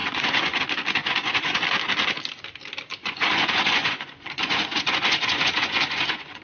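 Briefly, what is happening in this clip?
Metal flour sieve being shaken and tapped over a bowl to sift flour.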